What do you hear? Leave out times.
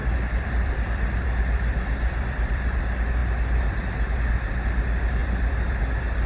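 Steady background noise: a constant low hum with an even hiss over it and no distinct events.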